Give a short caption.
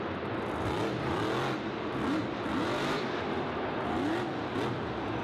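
Monster truck engine revving hard.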